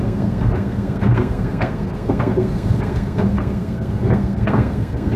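Tumble dryer running at the start of a timed drying program: a steady motor hum from the turning drum, with irregular soft knocks two or three times a second as the load of wet microfiber cloths and mops tumbles.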